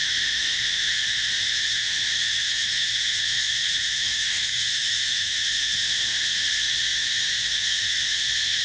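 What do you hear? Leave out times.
A steady chorus of insects, a continuous high-pitched drone that does not let up.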